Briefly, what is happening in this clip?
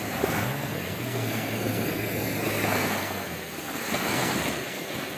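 Small sea waves breaking and washing over a pebble shoreline.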